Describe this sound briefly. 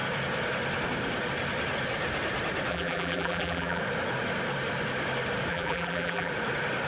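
Steady wind rush and tyre-on-asphalt road noise on a GoPro action camera's microphone while riding a road bike.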